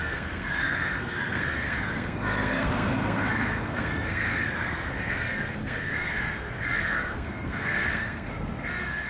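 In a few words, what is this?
crow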